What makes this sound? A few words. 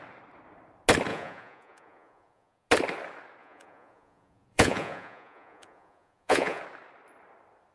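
pistol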